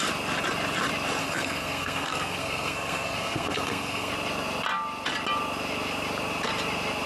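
Metal shovel scraping and knocking against rocks and hot coals as coals are shoveled out of a wood fire under a grill grate, a string of short scrapes and knocks. About four and a half seconds in comes a sharper metal clang that rings briefly.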